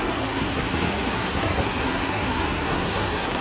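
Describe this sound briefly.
Stigfossen waterfall.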